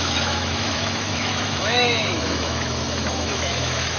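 Steady low drone of a wakeboard tow boat's engine running out on the water. Over it is a murmur of indistinct voices, with one voice rising and falling in pitch about halfway through.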